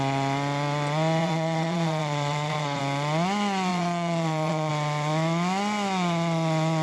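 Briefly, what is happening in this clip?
Chainsaws running at full throttle, ripping logs lengthwise along the grain.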